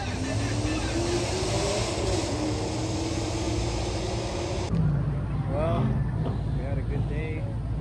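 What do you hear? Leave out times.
A car engine under hard acceleration.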